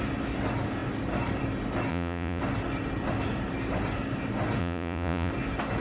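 Factory machinery running steadily: a constant noisy din with a low hum and faint clicks recurring about once a second.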